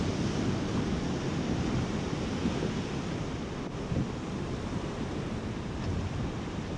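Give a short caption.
Steady rush of sea waves and water lapping close to the microphone, mixed with wind buffeting the microphone.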